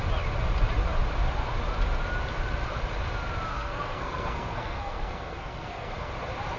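A siren wailing: one quick rise in pitch, then a long slow fall, with the next rise starting near the end, over a steady low rumble.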